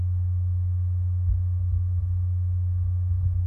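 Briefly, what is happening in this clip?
Steady low electrical hum.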